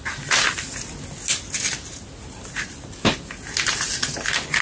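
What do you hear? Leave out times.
Jute twine being pulled and drawn across a kraft-paper package, with faint scratchy rustling and crinkling of the paper as the string is wrapped and tightened.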